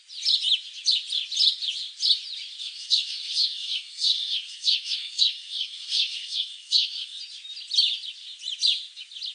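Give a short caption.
Small birds chirping and twittering in a rapid, busy stream of high notes.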